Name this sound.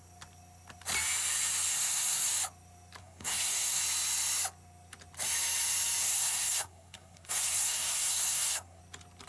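power driver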